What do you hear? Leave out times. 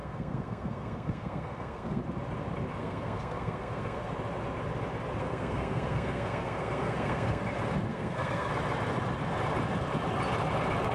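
British Rail Class 14 diesel-hydraulic locomotive D9520, with its Paxman six-cylinder engine, running into a platform at low speed. The engine grows steadily louder as it approaches and passes close by.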